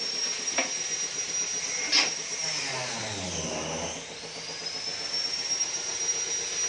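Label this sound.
power tool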